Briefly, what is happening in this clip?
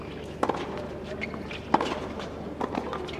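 Tennis doubles rally: sharp pops of racket strings hitting the ball and the ball bouncing on the hard court, about six hits at uneven spacing, with a low background hum.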